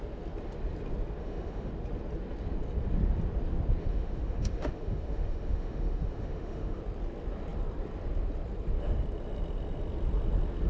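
Low, gusty rumble of riding a bicycle: wind on the microphone and tyres on the path, with two sharp clicks about four seconds in and another near the end.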